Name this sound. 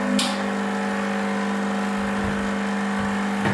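espresso machine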